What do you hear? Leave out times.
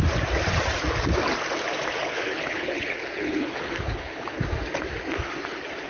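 Steady rush of running water.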